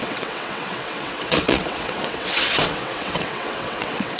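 Plastic VHS cassette being handled and pulled from its cardboard slipcase: a few sharp clicks and knocks, with a brief scraping slide between them and two small ticks near the end.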